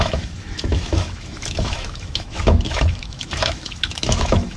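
Hands mixing wet, seasoned fish fillets in a plastic bowl with some water in the bottom, making irregular wet squishing and sloshing.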